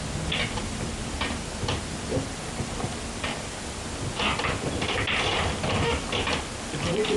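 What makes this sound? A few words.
rain on window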